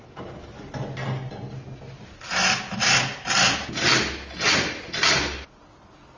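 The rusty hinged blade arm of an old bread cutter being swung back and forth, scraping on each stroke. Softer rubbing comes first, then six loud scrapes at about two a second, which stop suddenly.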